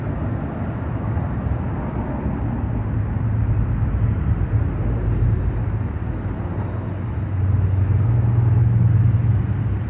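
Outdoor road-traffic rumble with a vehicle passing, loudest a little after halfway. A short pitched toot comes near the end.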